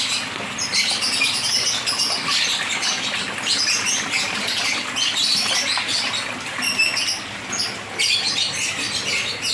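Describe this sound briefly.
Water trickling and splashing from a rock ledge into a koi tank, a busy run of many small, irregular splashes.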